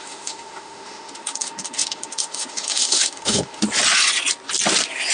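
Cardboard box being handled and opened: a run of crinkling, scraping and tearing cardboard and packaging that starts about a second in and grows louder toward the end.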